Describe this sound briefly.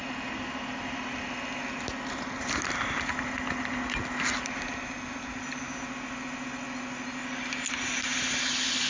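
A few handling knocks.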